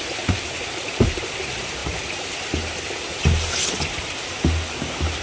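Footsteps of someone walking across a wooden boardwalk and onto a dirt trail: dull, uneven low thumps about one to two a second, over a steady faint hiss. A brief rustle comes about three and a half seconds in.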